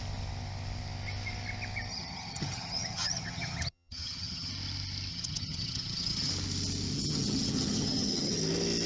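Model airplane engine running, a steady drone at first, then louder and rising in pitch from about seven and a half seconds in as the plane makes its takeoff run across the grass. High insect chirping carries on underneath.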